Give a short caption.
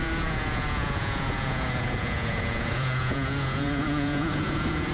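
Rotax Junior Max kart's 125cc single-cylinder two-stroke engine, heard from onboard, revving up in long rising sweeps and dropping back again and again as the kart accelerates along the straights and lifts off for the corners.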